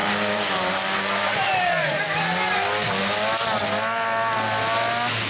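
Off-road trial 4x4's engine revving, the revs rising and falling repeatedly and easing off near the end.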